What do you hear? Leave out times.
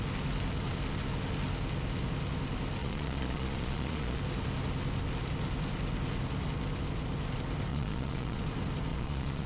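Steady drone of a truck's engine and road noise heard from inside the cab while driving, with an even hiss over it and no change in level.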